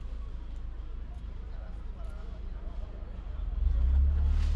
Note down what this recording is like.
“Outdoor market on Monday in the square at the time of covid19”: Soundwalk, Chapter CXLV of Ascolto il tuo cuore, città. I listen to your heart, city. Monday, November 30th 2020. Walking in the outdoor market at Piazza Madama Cristina, district of San Salvario, more then two weeks of new restrictive disposition due to the epidemic of COVID19. Start at 00:11 p.m. end at 00:32 p.m. duration of recording 30:49”, The entire path is associated with a synchronized GPS track recorded in the (kml, gpx, kmz) files downloadable here: